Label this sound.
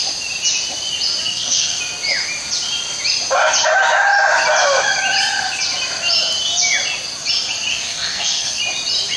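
rooster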